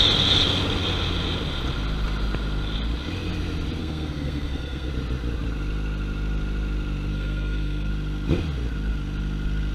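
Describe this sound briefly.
Yamaha FZ1's inline-four engine accelerating.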